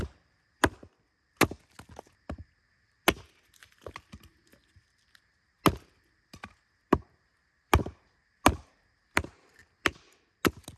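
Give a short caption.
A carved wooden mallet beating on the spine of a knife, batoning it down through short birch logs to split them.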